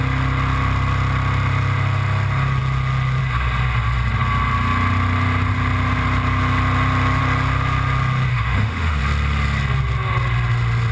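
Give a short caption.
Motorcycle engine running at road speed, heard from an onboard camera with wind noise over it. The engine note rises and falls in steps a few times.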